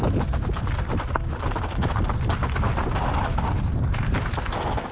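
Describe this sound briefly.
A mountain bike descending a rough trail: a heavy, steady low rumble of wind and tyre noise, with many small knocks and rattles from the bike over uneven ground.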